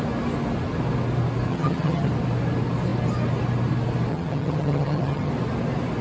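923-series Doctor Yellow Shinkansen test train moving slowly along the platform: a steady low electric hum over a rumbling noise, growing a little stronger about half a second in.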